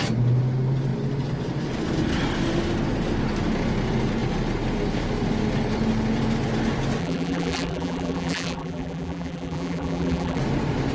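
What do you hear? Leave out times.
ZiU-682G trolleybus under way: a steady rumble with an electric hum from the traction motor that shifts in pitch a few times as the speed changes, and several sharp clicks and knocks along the way.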